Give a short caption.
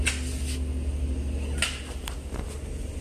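A cat eating from a stainless steel bowl: a few sharp clicks of chewing and of the bowl, over a steady low rumble.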